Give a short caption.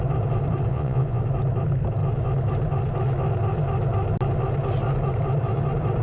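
Onewheel electric skateboard's hub motor and tyre running steadily over pavement, picked up by a camera mounted low on the board: a constant hum with a strong low rumble.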